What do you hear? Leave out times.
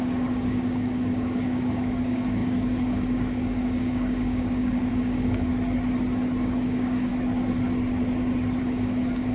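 Steady mechanical hum at one low pitch.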